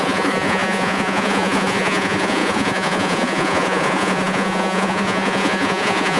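Steady din of amusement-arcade machines: a low, even machine hum with a constant hiss over it, without breaks or distinct events.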